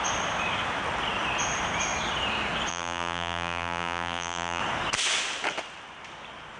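A steady rushing hiss with small bird chirps over it. About five seconds in comes a sharp crack as a .22 pellet from an Umarex Syrix air rifle hits a plastic water bottle, then a smaller knock half a second later.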